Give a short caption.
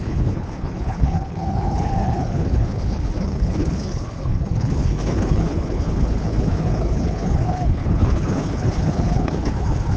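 Racing kart engine heard from onboard, its pitch climbing along the straights and dropping off into the corners, under a steady rushing noise.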